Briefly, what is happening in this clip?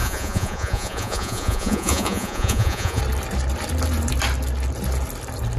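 Curry sauce simmering in a stainless steel pan while a spoon stirs through the soy chunks, with four sharp clicks of the spoon against the pan.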